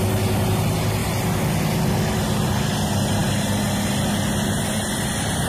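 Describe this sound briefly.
Oshkosh rotary snow blower working at full power: its heavy engine drones steadily under the dense rush of the rotary head chewing and throwing snow.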